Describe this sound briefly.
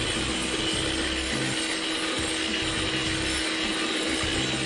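Angle grinder under a vacuum dust shroud running steadily as it grinds cured crack filler and sand flush with the concrete slab surface, with a steady hum and a high whine.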